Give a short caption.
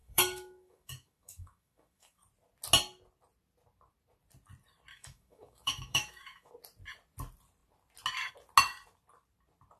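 Metal fork, knife and spoon clicking and scraping against a ceramic plate, some strikes leaving a short ring, with chewing sounds between the strikes.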